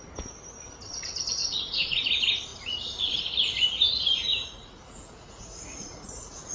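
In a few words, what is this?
bird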